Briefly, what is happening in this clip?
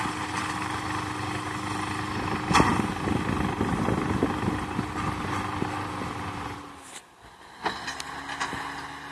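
Deutz-Fahr tractor pulling a McHale round baler, heard from a distance: engine and baler running with a steady hum.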